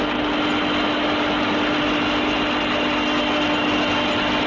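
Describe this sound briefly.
Sawdust rotary dryer line machinery running: loud, steady machine noise with a constant hum.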